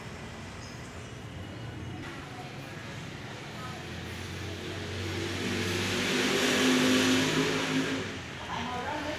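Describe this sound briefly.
A motor vehicle passing on the street.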